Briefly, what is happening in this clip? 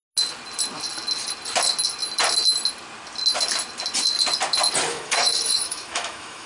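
Small dog whimpering and yipping, over clusters of sharp clicks and rattles.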